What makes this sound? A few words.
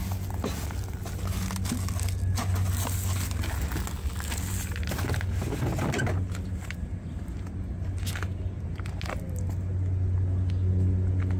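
engine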